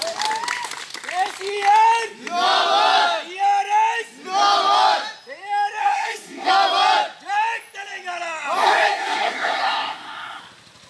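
A group of men chanting a political slogan together in rhythmic unison shouts, about seven shouts roughly a second apart, after a quick run of sharp clicks at the start; the chanting stops shortly before the end.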